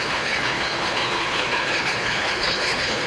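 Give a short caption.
O-gauge model trains running on three-rail FasTrack: a steady whirring and rattling of wheels and motors on the track.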